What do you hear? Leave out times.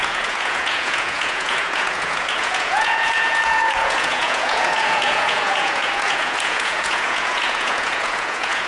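Concert audience and orchestra players applauding steadily after a performance.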